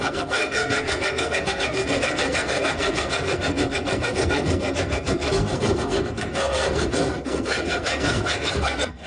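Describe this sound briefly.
An abrasive sanding block rubbed back and forth over the rust-pitted steel hilt of a ground-dug Mauser K98 bayonet, in strokes with short pauses.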